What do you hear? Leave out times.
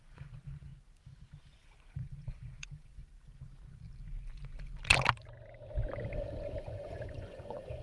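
Sea water lapping and sloshing at the surface.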